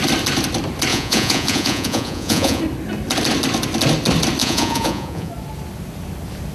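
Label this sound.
typewriter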